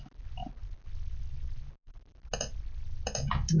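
Computer keyboard keys clicking as code is typed: a few faint scattered keystrokes, then a quick run of them over the last second and a half. A soft low rumble lasts about a second in the middle.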